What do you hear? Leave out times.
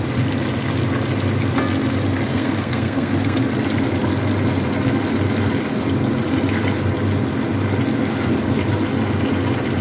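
Raw green mango pieces sizzling steadily as they fry in mustard oil in a steel kadai, stirred with a spatula.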